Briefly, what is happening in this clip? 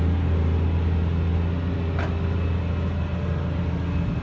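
Caterpillar 330CL excavator's C-9 six-cylinder diesel engine running with a steady low hum.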